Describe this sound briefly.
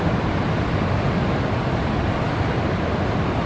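Steady rush of ocean surf breaking, mixed with wind on the microphone.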